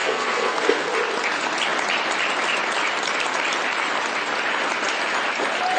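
Large crowd of wedding guests applauding steadily, a few voices calling out briefly above the clapping.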